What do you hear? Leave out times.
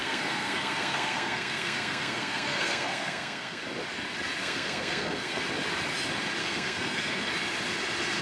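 Coal train passing: the steady rush and clatter of the coal cars' steel wheels on the rails.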